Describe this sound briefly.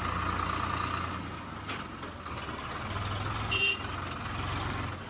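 Tractor diesel engine running as the tractor drives slowly: a steady low engine hum under a steady higher whine.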